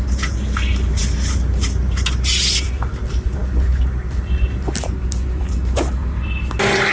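Scattered clicks and rustles of hands working the bonnet release under a car's dashboard, over a steady low hum. Near the end a louder hissing noise suddenly comes in and the low hum drops away.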